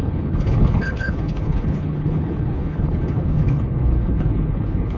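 Steady engine and road noise inside the cab of a Kia Bongo III truck being driven along, with two short beeps about a second in.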